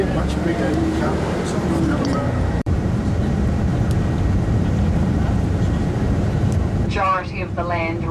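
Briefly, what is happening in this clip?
Tour bus driving, heard from inside the cabin: a steady road and engine rumble, with the engine note rising and falling as it changes speed.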